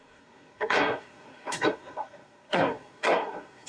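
A white high-gloss table leaf knocking against the metal telescopic frame of an expandable dining table as it is set into place: four sharp knocks over about two and a half seconds, starting about half a second in, with a few lighter taps between them.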